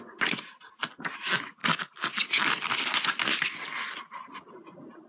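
Pages of a glossy paperback guidebook being turned and leafed through by hand: a quick series of papery swishes and rustles that thins out near the end.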